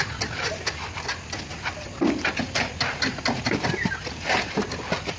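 Irregular clicks, taps and scrapes of cement plastering work: steel trowels working render onto a wall and knocking against mortar buckets and scaffold boards, with one louder knock about a third of the way in.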